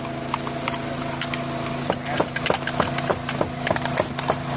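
Hammer driving nails into the roof deck: a run of about nine sharp, ringing strikes, a little over three a second, starting about two seconds in. A steady engine hum runs underneath.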